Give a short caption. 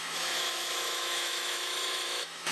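A gouge cutting a spinning segmented wooden ring on a wood lathe, roughing it down toward size.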